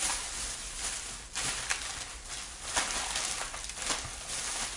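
Thin plastic shopping bag rustling and crinkling as hands rummage through it and the packets inside, with irregular crackles and a few louder crunches.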